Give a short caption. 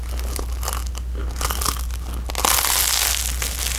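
Crisp toasted crust of a grilled broccoli-cheese sandwich crunching and crackling close to the microphone: a steady run of small crackles.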